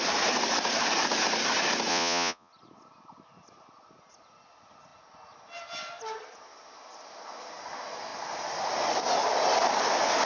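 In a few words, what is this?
train horn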